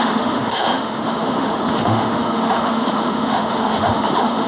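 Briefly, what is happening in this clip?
Dishes being washed by hand in a stainless steel sink: a tap running steadily, with dishes and cutlery clinking and clattering now and then.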